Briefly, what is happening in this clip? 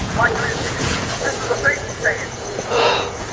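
Indistinct, low voices that cannot be made out, over a steady faint hiss.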